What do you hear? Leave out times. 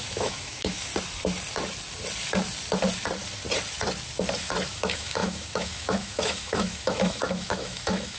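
Chopped garlic, shallots and dried chilli sizzling in oil in a steel wok.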